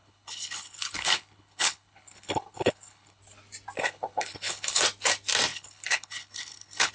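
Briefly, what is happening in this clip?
Hand-held blade cutting and prying through the fibreglass skin and foam core of a damaged model glider wing: irregular scraping and tearing with sharp clicks, broken by short pauses.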